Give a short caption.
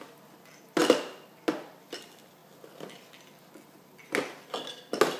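Plastic toys knocking and clattering on a plastic high-chair tray as a baby picks them up and sets them down.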